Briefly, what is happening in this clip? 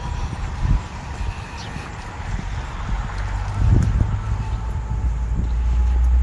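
Wind rumbling on the microphone.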